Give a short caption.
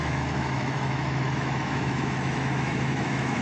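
Shantui SD16 crawler bulldozer's diesel engine running steadily under load as the blade pushes wet mud.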